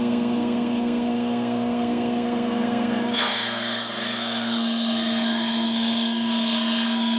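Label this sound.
table saw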